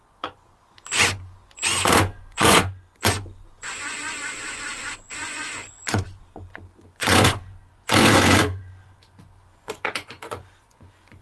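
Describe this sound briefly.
Cordless drill running in two long runs.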